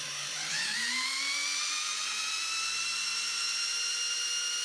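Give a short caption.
Power drill spinning a large three-phase motor used as an alternator, with a big pulley wheel on its shaft, for a speed reading.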